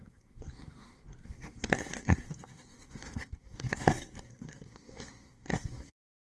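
Footsteps on a gravel drive with rustling of a body-worn camera as its wearer walks, broken by several sharp knocks. The sound cuts off suddenly near the end.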